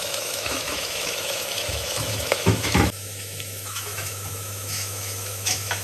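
Sliced onions and garlic sizzling as they fry in hot mustard oil in an open pressure cooker, with a spatula stirring and knocking against the pot a couple of times about three seconds in. A steady low hum joins the sizzle in the second half.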